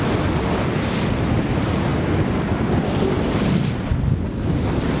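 Wind buffeting the microphone over the wash of sea water along a racing sailboat's hull. It is a steady, heavy rumble with brief swells of hiss.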